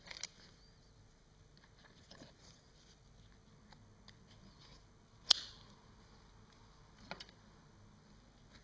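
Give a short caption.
Sharp plastic clicks and knocks from a C-Bow softbag's mounting plate and twist-lock as it is handled and latched onto the carrier.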